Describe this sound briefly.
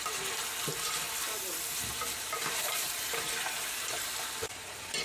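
Goat meat sizzling as it sautés in a stainless steel pot, stirred with a spatula.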